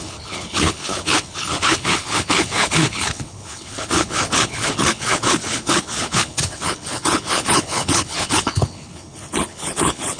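Silky BigBoy folding saw cutting through a dead branch, in quick back-and-forth strokes at about three a second. The strokes stop briefly near the end, then start again.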